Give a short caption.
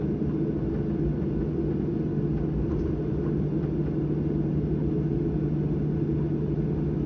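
Boeing 737 jet engines at low thrust as the airliner taxis after landing, heard inside the cabin: a steady low drone with a constant hum running through it.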